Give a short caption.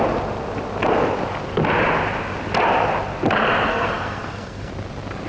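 A karateka performing a kata on a wooden dojo floor, each strike and step giving a sharp snap or thud that echoes in the hall. There are about seven of them at uneven intervals.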